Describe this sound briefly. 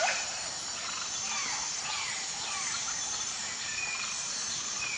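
Bird and insect ambience: assorted bird chirps, whistled calls and falling sweeps over a steady high insect trill.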